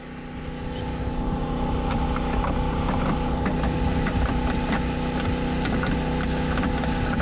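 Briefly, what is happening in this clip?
A steady engine-like hum at a constant pitch. Over it, runs of ratchet-wrench clicks as the 15 mm nuts under the motor mount are loosened.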